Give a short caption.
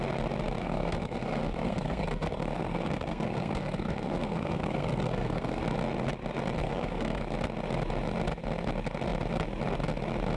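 Vintage racing hydroplane's engine running steadily at racing speed, heard from on board with the rush of wind and water; loud and unbroken throughout.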